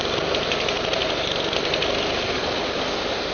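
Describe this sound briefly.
Go-kart engine running hard around the lap, its note rising and falling through the corners, heard from the driver's seat over a steady rushing noise.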